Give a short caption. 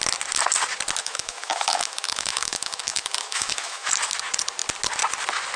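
Rubber bands scraping and snapping off the plastic pegs of a bracelet loom as a finished rubber band bracelet is pulled off.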